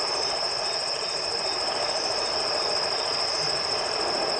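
A faint, steady, high-pitched chorus of night insects, crickets, trilling without a break; otherwise near silence.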